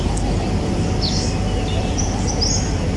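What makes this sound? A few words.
breath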